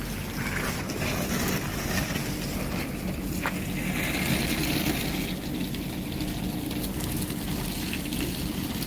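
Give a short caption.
Water spraying from a garden hose onto potted plants and soil, a steady rushing hiss.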